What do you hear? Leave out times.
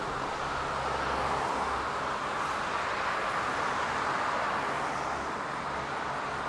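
Road traffic on a multi-lane city street.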